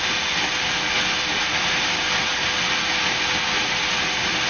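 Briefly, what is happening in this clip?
Electric drill running at full speed, spinning the rotor of a washing-machine motor converted into a small generator. It is a loud, steady whine that starts suddenly.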